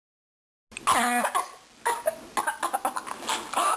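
Silence, then about a second in a person's voice close to the microphone: a falling vocal sound, followed by short, sharp, cough-like bursts and clicks.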